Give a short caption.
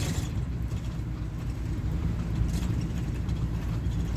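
Interior sound of a Plaxton Beaver 2 minibus on the move: the diesel engine drones steadily under load.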